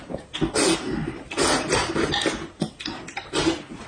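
A person eating noisily at the table: a run of short slurps and smacks, roughly one a second.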